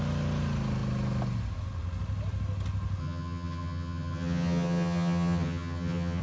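ATV engine revving hard three times over a steady running note, while its mud tires spin in a deep mud rut: the machine is bogged down and not climbing out.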